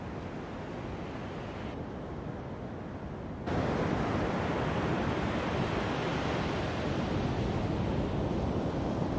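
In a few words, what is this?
surf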